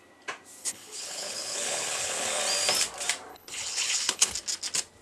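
Cordless drill/driver driving a screw into the stove pipe's ceiling connector: about two seconds of steady motor whirring, then several sharp clicks and knocks.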